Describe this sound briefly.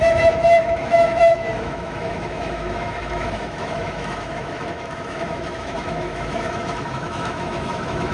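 Steam traction engine running along the road on steel-rimmed wheels, its engine and gearing rumbling steadily and growing louder as it draws near.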